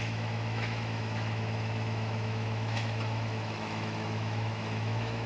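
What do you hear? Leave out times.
Walking excavator's diesel engine running steadily while its hydraulic breaker hammers at a concrete road surface.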